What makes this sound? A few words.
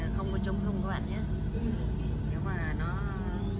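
bus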